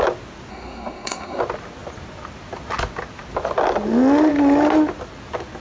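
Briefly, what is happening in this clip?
Scattered light clicks and taps from a plastic toy truck and its cardboard box being handled.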